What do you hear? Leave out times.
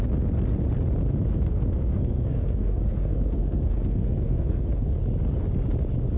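Harley-Davidson Road Glide's V-twin engine running steadily at road speed, mixed with a deep, even rumble of wind on the microphone.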